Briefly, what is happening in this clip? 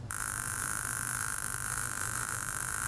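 SciAps Z-200 handheld laser analyzer firing a carbon test shot on a stainless steel sample.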